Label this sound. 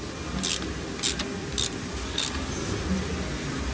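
ratchet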